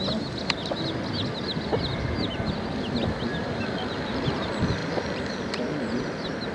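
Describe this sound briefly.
A brood of young chicks peeping rapidly and without pause.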